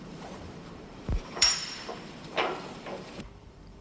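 Steel tools being handled at a hydraulic bolt-tensioning jack on a large diesel engine's stud: a dull knock about a second in, then a sharp ringing metallic clink, and a fainter clink a second later.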